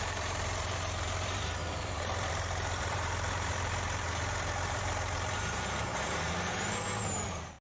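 Detroit Diesel Series 60 inline six-cylinder turbodiesel truck engine idling steadily, its engine-driven fan turning. The pitch rises a little near the end before the sound cuts off suddenly.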